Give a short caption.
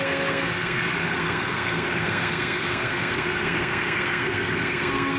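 Gerber Sabre CNC router cutting a sheet of board, its spindle and dust extraction giving a steady whir.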